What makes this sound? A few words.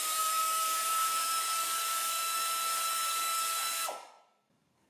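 power tool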